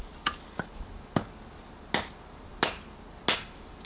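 Hatchet splitting kindling on a wooden chopping stump: four sharp chops a little under a second apart, after a few lighter knocks in the first second.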